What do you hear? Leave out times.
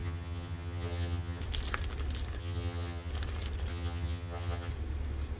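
Hands crushing and squeezing crumbled pieces of a boiled, dyed gym chalk block in a metal bowl: dry, irregular crunching and crackling with a few louder crunches, over a steady low hum.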